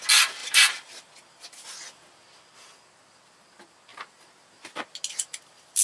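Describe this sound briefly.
Hand ratchet wrench clicking in fast runs as bolts are turned.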